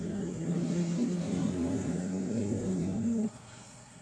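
A vehicle engine running with a steady low hum, which cuts off suddenly about three and a half seconds in.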